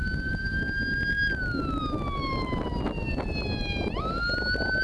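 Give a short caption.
Fire boat's siren wailing: each cycle sweeps up quickly, holds briefly.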